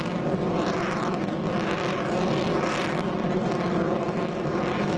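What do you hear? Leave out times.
Sukhoi Su-30MKM fighter jet's twin AL-31FP turbofan engines running loud and steady through a display manoeuvre. It is a dense rushing noise with several tones that drift slowly up and down in pitch, and a rough flicker higher up.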